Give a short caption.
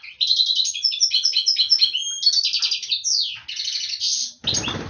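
European goldfinch singing in quick bursts of high twittering notes, with short pauses between phrases.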